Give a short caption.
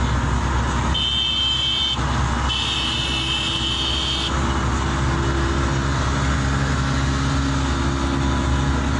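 Two-stroke Vespa auto-rickshaws and motorcycles running at speed together on a highway, over a steady low wind rumble on the microphone.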